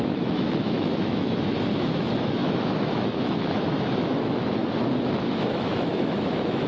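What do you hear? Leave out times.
Steady, loud wind rush buffeting the microphone from the airflow of a hang glider in flight.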